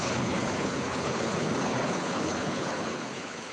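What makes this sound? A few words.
workshop noise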